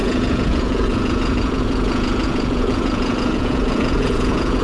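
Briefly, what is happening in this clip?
Diesel engine of an Alexander Dennis Enviro200 single-deck bus idling steadily, freshly started.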